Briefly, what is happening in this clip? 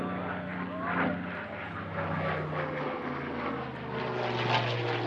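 Bell P-63 KingCobra fighter's Allison V-12 engine and propeller passing overhead.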